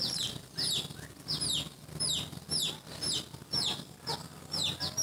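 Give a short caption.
Birds chirping rapidly and continuously.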